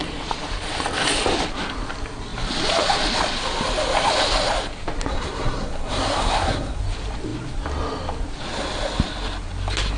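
Paracord being drawn through a woven knot, the cord rubbing and swishing against the weave in several pulls of about a second each, with a few small ticks in between.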